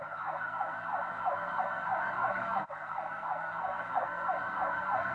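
Ambulance siren in a fast yelp: a falling whoop repeats about three times a second over a steady low hum. It cuts out for an instant about two and a half seconds in.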